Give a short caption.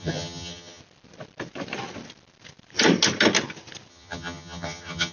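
A few faint knocks and clicks.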